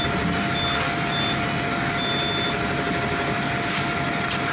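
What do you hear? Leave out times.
Steady hum of neonatal intensive care equipment with a faint continuous tone.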